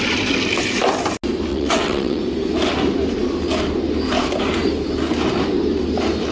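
Hands scooping and stirring dry feed pellets in a plastic tub: a rustling swish with each stroke, repeating about once or twice a second, over a steady low background noise. Before that, a single sharp knock of plastic feeders being handled.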